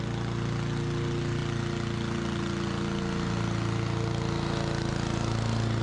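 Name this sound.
lawn mower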